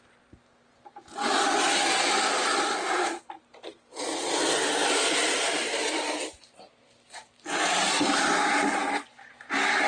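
Graco Magnum X7 airless spray gun releasing water into a bucket in three bursts of about two seconds each, with a short fourth burst at the end, as the line is flushed clean of paint.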